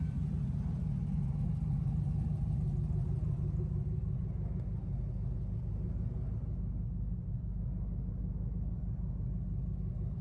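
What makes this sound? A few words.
car engine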